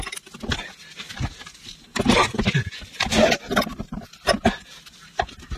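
Handling noise from an E-locker differential carrier with its crown wheel as it is lifted and turned on a galvanised bucket: irregular metal clicks, knocks and scrapes, busiest about halfway through.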